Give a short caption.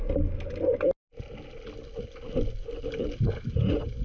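Water sloshing and gurgling, with several sharp knocks.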